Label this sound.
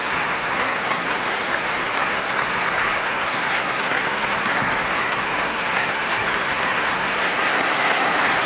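applause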